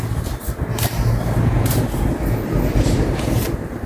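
Tarot cards being shuffled by hand: soft rustling and sliding of the cards with a few light clicks, over a low rumble.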